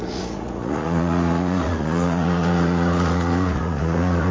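CPI Aragon GP 50 scooter's 50cc two-stroke engine revving up about half a second in and holding high, steady revs as it is ridden, dipping briefly twice when the throttle eases, near one and a half and three and a half seconds in.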